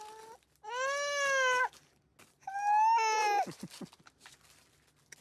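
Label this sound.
baby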